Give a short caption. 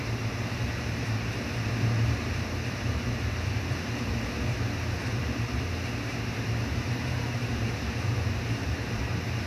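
Steady low hum with an even hiss of room tone, with no distinct events.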